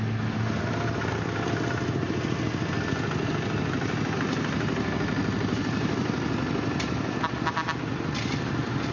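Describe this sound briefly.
Diesel engines of a road paver and a dump truck running steadily at work.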